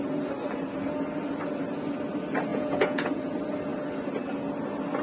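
JCB 3DX backhoe loader working its digging arm: the diesel engine runs steadily under load with a steady hum, broken by a few sharp knocks from the bucket and linkage around two and a half seconds in and again near the end.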